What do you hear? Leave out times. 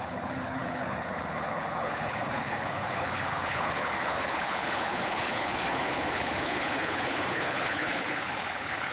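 Heavy diesel truck engines pulling hard up a slippery mud slope.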